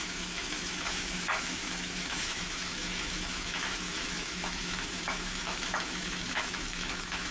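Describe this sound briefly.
Hot ghee sizzling steadily in a nonstick kadai as cooked rice is pushed in with a wooden spatula over fried mustard seeds, dal and curry leaves.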